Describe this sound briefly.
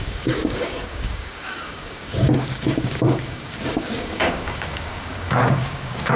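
Knife chopping on a wooden cutting board.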